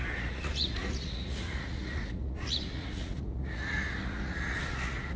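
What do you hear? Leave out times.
Crows cawing in short runs of repeated calls.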